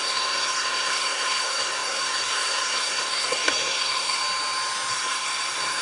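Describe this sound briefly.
Electric heat gun blowing steadily, a fan rush with a high steady whine, preheating plastic before welding.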